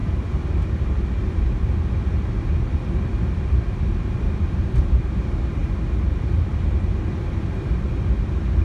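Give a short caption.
Steady low rumble inside the cockpit of an Airbus A321neo as it taxis, its engines at idle, with a few faint clicks.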